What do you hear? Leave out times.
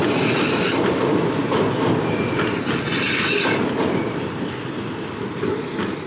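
A train crossing an elevated railway bridge overhead: wheels clattering over the rail joints.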